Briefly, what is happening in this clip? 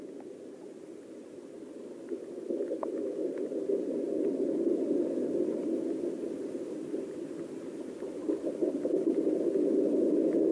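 Underwater sound of a flowing stream heard through a submerged camera: a muffled, low rush of water with scattered small clicks.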